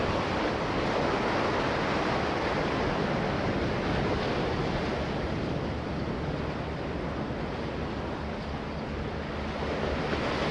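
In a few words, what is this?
sea waves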